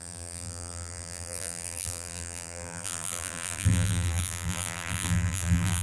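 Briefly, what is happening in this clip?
A steady high-pitched insect drone runs underneath.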